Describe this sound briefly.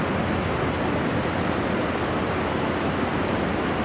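Shallow stream rushing over rocks and riffles: a steady wash of water noise.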